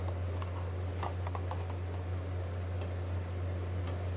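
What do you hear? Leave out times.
Ice cream roll machine's cold plate, its refrigeration unit humming steadily, with scattered light clicks and ticks as the ice cream rolls are handled.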